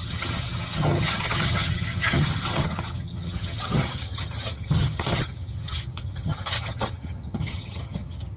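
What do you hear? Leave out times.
Dry grass and weeds being pulled up by hand and stuffed into a woven plastic bag: irregular rustling, crackling and tearing.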